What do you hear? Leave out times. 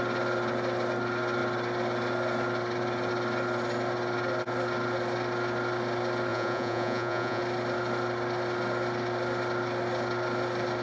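Grizzly wood lathe running at a steady low speed with a steady hum and whine, while a hand file is held against the spinning metal pin to smooth its cut end.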